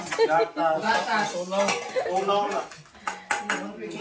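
Women talking, with several quick, sharp clinks of kitchen tableware about three seconds in.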